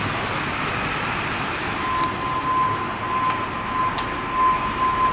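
Steady outdoor traffic noise from the surrounding streets. About two seconds in, a steady high-pitched tone comes in and holds, with a couple of faint clicks.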